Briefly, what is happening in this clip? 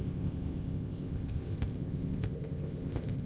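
Minibus engine and road noise heard from inside the cabin while driving.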